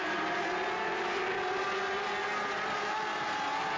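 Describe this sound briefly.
Several Mod Lite dirt-track race cars running together around the oval. Their engines overlap, each one's pitch slowly rising and falling as they circle.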